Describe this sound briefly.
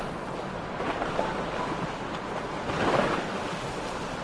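Waves and rushing water, with wind buffeting the microphone and a boat engine running underneath.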